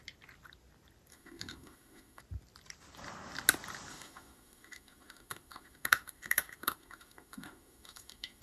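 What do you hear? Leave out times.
A cat eating dry kibble from a dish, chewing with faint, sharp crunches.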